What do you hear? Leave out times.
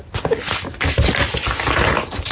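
Paper sticker sheet handled and stickers peeled from their backing and pressed onto a magazine page: faint, irregular crinkles and small clicks.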